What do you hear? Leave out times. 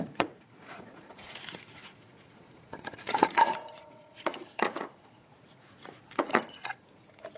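Irregular metallic clicks and clunks of a GM HEI distributor being wiggled and turned by hand as it is lowered into a small-block Chevy, trying to engage the oil pump drive.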